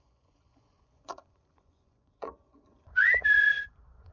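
A short whistle that rises and then holds one note for about half a second, preceded by two faint taps.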